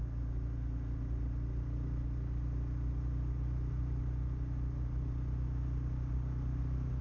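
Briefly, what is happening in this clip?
Kawasaki KLR650 single-cylinder four-stroke motorcycle engine under way on a gravel road.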